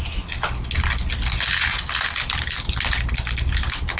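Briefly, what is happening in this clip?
Foil trading-card pack wrapper being torn open and crinkled by hand.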